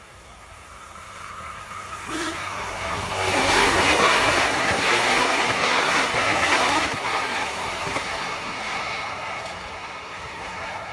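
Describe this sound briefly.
A train passing close at speed.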